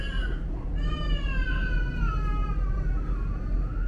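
A cat meowing twice: a short meow right at the start, then a long, drawn-out meow from about a second in that sags slowly in pitch.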